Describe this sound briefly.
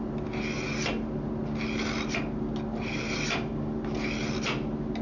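Dull Chicago Cutlery knife blade drawn repeatedly through the spring-loaded blades of a Vulkanus pull-through sharpener.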